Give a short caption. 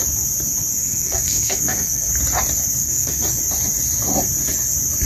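Forest insect chorus buzzing steadily at a high, even pitch.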